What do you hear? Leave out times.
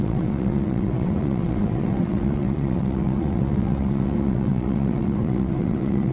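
Aircraft engines at an airport.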